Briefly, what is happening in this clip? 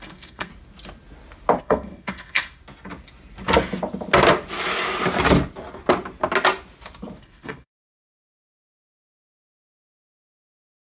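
Plastic clicks and knocks from a Dremel accessory case being opened and bits and tool parts handled on a wooden workbench, with two spells of rummaging noise.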